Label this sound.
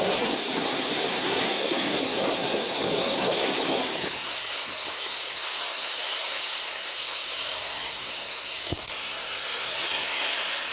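wind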